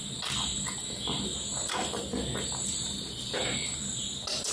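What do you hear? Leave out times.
Eating by hand: rice and fish curry being mixed with the fingers and chewed with open-mouthed wet smacks, a steady stream of irregular clicks and squelches. A steady high insect trill, like crickets, runs behind it.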